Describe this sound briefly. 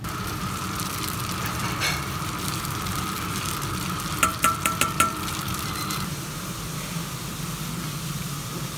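Commercial kitchen background noise.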